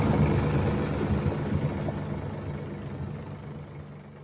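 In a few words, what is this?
engine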